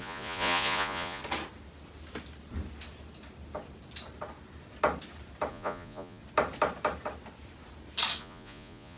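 Raw seasoned chicken drumsticks being set down on a wire rack over a metal baking sheet: scattered soft taps and clicks, with a brief rustle about half a second in and the loudest tap near the end.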